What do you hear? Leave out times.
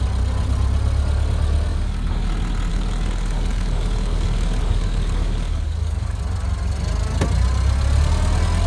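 Ford Model A four-cylinder engine running, heard from inside the cabin, with a steady low rumble.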